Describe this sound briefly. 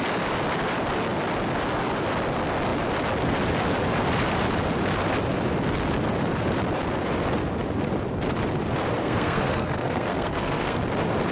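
Loud, steady wind noise buffeting the microphone of a camera riding on a moving motorcycle, with the ride's road noise mixed in.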